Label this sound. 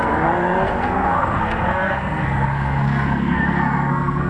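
car drifting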